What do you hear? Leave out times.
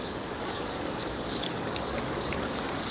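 Steady wind noise buffeting the microphone beside the water.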